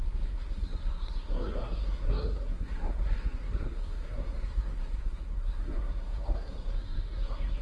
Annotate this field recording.
trauergottesdienst und zu spät kommende gäste, stereofeldaufnahmen im mai 08 - morgens, project: klang raum garten/ sound in public spaces - in & outdoor nearfield recordings